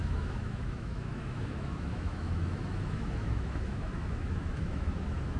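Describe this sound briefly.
City street traffic.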